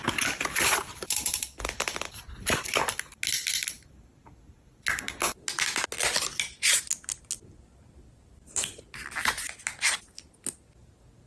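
Packaging rustling and crinkling in several short bursts as boxes and products are handled and drawn from a paper shopping bag, with a single light click near the end.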